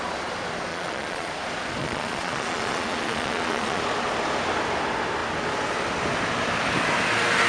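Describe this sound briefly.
Street traffic heard from a bicycle riding alongside a queue of cars, scooters and a bus: a steady hum of engines idling and running.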